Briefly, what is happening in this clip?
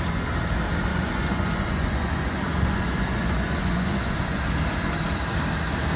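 Mitsubishi Minicab kei truck's small three-cylinder engine idling steadily.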